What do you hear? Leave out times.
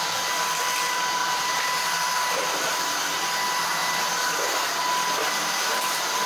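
Shark Vertex Pro cordless stick vacuum running steadily on a hard floor, a constant motor whine over the rush of air, on maximum suction with the brushroll on its slower hard-floor setting. A few faint ticks come through.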